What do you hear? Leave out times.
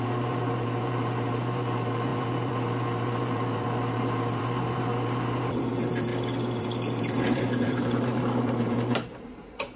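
Drill press motor running steadily while its bit bores through a solid steel rod held in a drill press vise.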